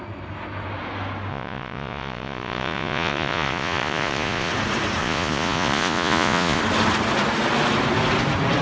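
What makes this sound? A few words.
jet aircraft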